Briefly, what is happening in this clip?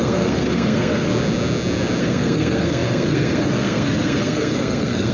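Steady low rumble of room noise in a large indoor practice hall.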